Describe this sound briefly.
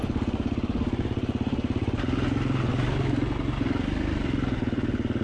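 Gas Gas 350 dirt bike's single-cylinder four-stroke engine running at steady revs, a rapid even firing pulse, heard from on the bike as it is ridden along a rutted dirt trail.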